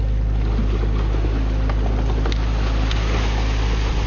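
New Holland mini excavator's diesel engine running steadily as its bucket tears sticks and mud out of a beaver dam, with water splashing and pouring off the load. A few sharp snaps of branches break through.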